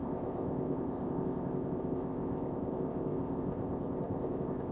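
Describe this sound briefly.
Steady cabin noise of an Airbus A320 airliner in cruise: an even rush of airflow and jet-engine noise that does not change.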